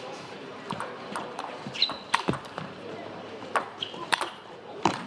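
Table tennis rally: the celluloid ball struck by rubber-faced paddles and bouncing on the table, a series of sharp, unevenly spaced clicks. Two brief high squeaks are also heard.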